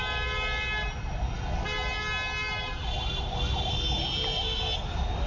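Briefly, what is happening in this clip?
Street traffic with vehicle horns sounding in long held blasts, one after another.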